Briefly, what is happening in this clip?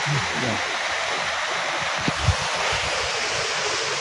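Waterfall cascading over rocks close by: a loud, steady rush of falling water.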